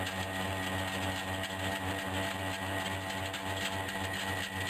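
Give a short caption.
A Rockford metal lathe and an electric grinder with a cutoff wheel run together, a steady high whine over a motor hum.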